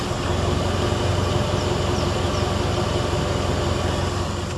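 The engine of a 2007 Chevrolet Colorado pickup idling, heard at the tailpipe under the truck as a steady low exhaust drone. It grows louder about half a second in.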